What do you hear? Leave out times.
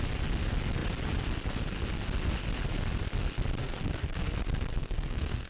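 Thousands of Black Cat firecrackers going off in a chain.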